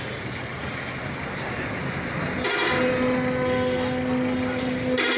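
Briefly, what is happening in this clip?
Vehicle horns honking in a passing convoy of cars, vans and buses, over steady traffic noise.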